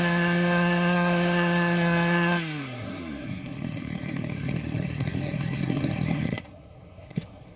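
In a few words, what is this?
brush cutter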